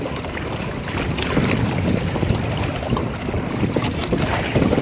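Wind buffeting the microphone over choppy water lapping and splashing irregularly against the plastic hull and outrigger of a sailing kayak under way.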